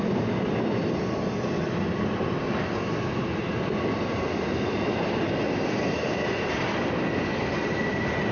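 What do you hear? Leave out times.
Double-stack container well cars of a CSX intermodal freight train rolling past steadily, wheels rumbling on the rails.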